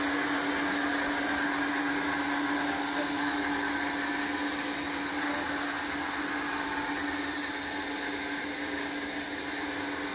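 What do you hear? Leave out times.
Ribbon mixer's electric motor and drive running: a steady mechanical hum with one strong constant tone, slowly easing a little in loudness.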